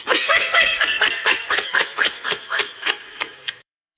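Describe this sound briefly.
Human laughter in quick pulses, coming in about five bursts with short silent breaks between them.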